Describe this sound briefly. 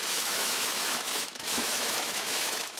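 Crumpled packing paper crinkling and rustling as it is stuffed and pushed down inside a cardboard box, with a few sharper crackles.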